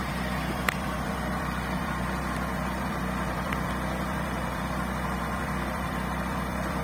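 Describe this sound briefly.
An off-road vehicle's engine runs steadily while it pulls a buried crawler-tractor track out of the forest floor on a line, with a few sharp clicks along the way.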